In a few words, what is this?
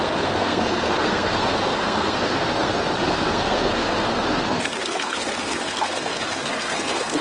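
stream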